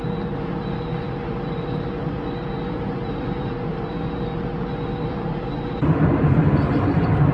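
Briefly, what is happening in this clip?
Steady equipment hum with a faint high beep repeating at an even pace.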